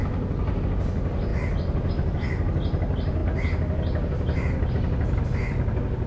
A small dock on the bank of Rupsa river in Khulna. It was a holiday. So the dock was not busy. There were one or two repairing works going on.